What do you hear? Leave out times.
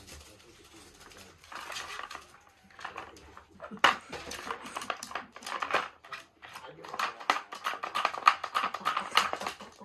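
Plastic dog treat puzzle being worked by a small dog: rapid clattering and rattling of the plastic layers and treats, in two long spells with a quieter gap between.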